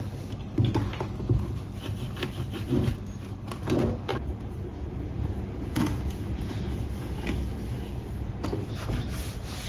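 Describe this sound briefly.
Aerosol spray-paint can spraying.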